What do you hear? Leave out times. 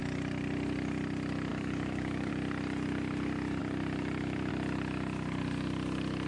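Motorized river boat's engine running steadily at speed, with water rushing along the hull.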